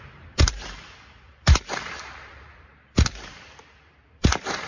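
Savage 64 F semi-automatic .22 LR rifle firing four single shots, about a second to a second and a half apart, each followed by a short fading echo.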